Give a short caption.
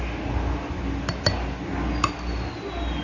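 A utensil clinking against glass dessert bowls while whipped cream is spooned onto mango puree: a few scattered sharp clinks over a low steady hum.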